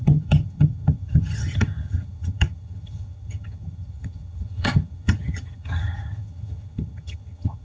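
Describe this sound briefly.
Stamping supplies handled on a tabletop: an acrylic stamp block with its rubber stamp, a plastic ink pad case and card stock, giving irregular light taps and clicks with a couple of brief paper rustles.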